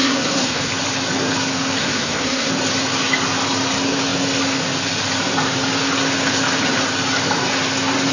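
Water running steadily from a tap over a steady low hum, with one sharp click near the end.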